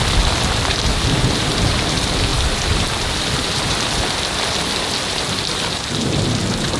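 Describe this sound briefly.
Steady heavy rain falling during a hailstorm.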